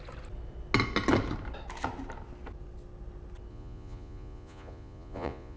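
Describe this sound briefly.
Glass carafe of a Black & Decker 12-cup drip coffee maker set into place on its warming plate, with a short cluster of knocks and clinks.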